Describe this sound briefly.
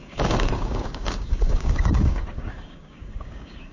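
Birds' wings flapping in brief, sudden flurries as they land and take off at a feeding table.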